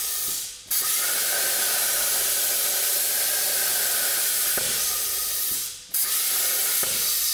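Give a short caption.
Hypertherm Powermax plasma cutter torch cutting 4 mm steel pipe.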